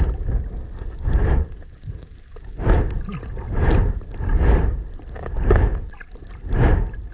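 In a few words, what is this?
water splashing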